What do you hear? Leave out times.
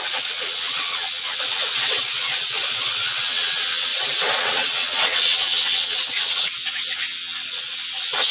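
Compressed air from an air compressor's duster nozzle, blowing a loud, steady hiss into the opened laptop to clear dust out of the fan and heat sink.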